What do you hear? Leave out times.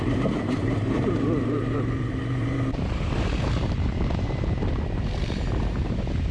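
Adventure motorcycle engine running at a steady cruise.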